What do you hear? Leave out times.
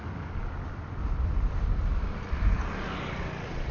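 Outdoor street sound with wind buffeting the microphone in uneven low gusts.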